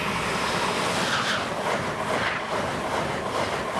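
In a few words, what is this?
train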